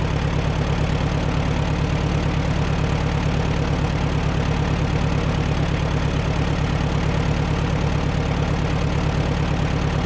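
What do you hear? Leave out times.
Case VAC tractor's four-cylinder engine idling steadily.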